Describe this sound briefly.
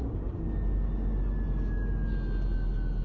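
MAN Lion's City hybrid bus pulling away.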